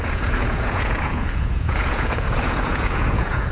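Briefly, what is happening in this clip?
Wind buffeting the microphone over the rumble of mountain bike tyres rolling fast on a loose dirt trail, with rattles from the bike. The noise is loud and steady, with a few brief dips.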